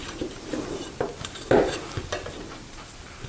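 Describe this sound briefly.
Small metallic clicks and clinks of a steel screw-down hole punch being set on a copper disc and turned down with a hex key.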